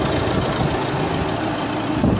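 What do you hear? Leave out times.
Opel Movano van's 2.3-litre four-cylinder turbodiesel engine idling steadily, heard with the bonnet open.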